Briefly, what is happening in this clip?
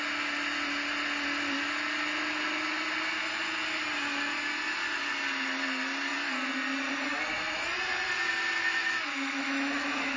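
Seven-inch FPV quadcopter's brushless motors and propellers whining.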